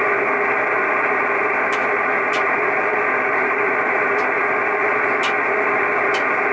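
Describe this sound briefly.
Kenwood TS-680S transceiver receiving 50.148 MHz in upper sideband: steady hiss of band noise through the receiver's narrow audio passband. No station is heard answering the CQ call.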